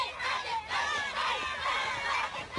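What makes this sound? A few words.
children chanting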